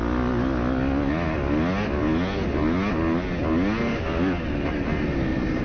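2023 KTM 250 SX-F's single-cylinder four-stroke engine under hard riding, its pitch rising and falling quickly and repeatedly as the throttle is worked on and off. Near the end it settles into a steadier, slowly falling note.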